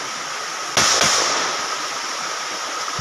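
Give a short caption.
Steady rush of a rocky jungle stream, with a few sharp bangs of rifle fire.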